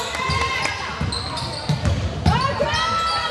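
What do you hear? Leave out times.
Gym basketball play: a basketball bouncing on the hardwood and people calling out, with a hall echo.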